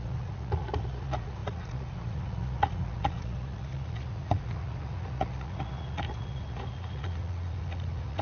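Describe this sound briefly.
A crow's bill pecking and picking through seed in a wooden log feeder: irregular sharp taps, a dozen or so, over a steady low hum.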